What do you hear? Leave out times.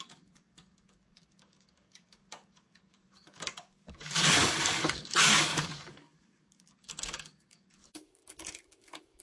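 Many small metallic clicks and ticks as a two-prong transfer tool lifts stitches and sets them onto the metal needles of a domestic knitting machine. The carriage is run across the needle bed in three loud rushing passes.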